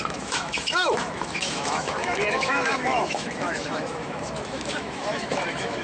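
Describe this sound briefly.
Pickleball paddles striking a hard plastic ball: irregular sharp pops throughout, over voices talking in the background.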